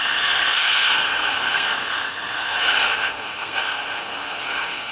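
Gravity-feed airbrush spraying thinned paint: a steady hiss of air, swelling a little about a second in and again around three seconds.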